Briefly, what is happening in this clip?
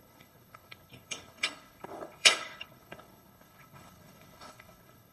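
Cutlery clicking on a plate a few times.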